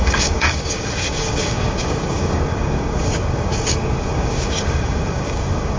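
An aerosol can sprayed in two short hissing bursts about three and four seconds in, then a fainter one, aimed into the drilled broken bolt in a transfer case output shaft. Sharp clicks of tools being handled come in the first second, the loudest about half a second in.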